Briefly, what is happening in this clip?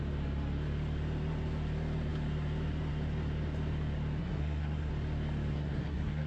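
Quad (ATV) engine running steadily at a constant low speed, a continuous low hum with no revving.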